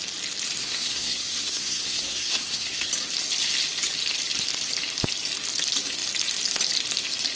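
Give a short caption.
Chopped green chillies sizzling in hot oil in a steel kadhai: a steady frying hiss that eases slightly, broken by a few sharp clicks.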